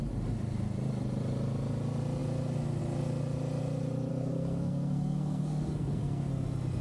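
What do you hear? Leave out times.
Kawasaki Z650's parallel-twin engine running under way on the road, mostly at a steady pitch.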